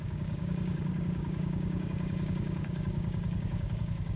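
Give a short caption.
Motorcycle engine running under way, with a dense, even firing beat.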